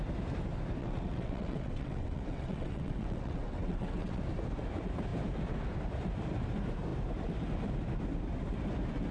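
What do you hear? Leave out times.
Freight wagons rolling past close by.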